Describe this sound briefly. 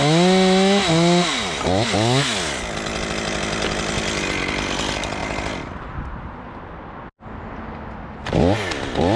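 Chainsaw cutting dead, dry oak, its engine revving up and dropping back again and again in bursts.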